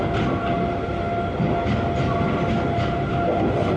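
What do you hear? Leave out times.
Toyama Chiho Railway electric train running along the track, with a steady whine that sinks slowly in pitch and clicks at the rail joints.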